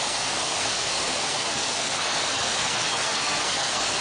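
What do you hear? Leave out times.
Waterfall pouring: a steady, unbroken rush of falling water.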